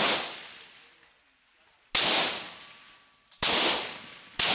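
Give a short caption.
Rifle shots from benchrest rifles along the firing line.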